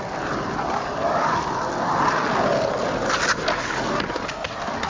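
Skateboard wheels rolling over a concrete bowl, a rumble that swells and then eases, with a few sharp clacks in the second half.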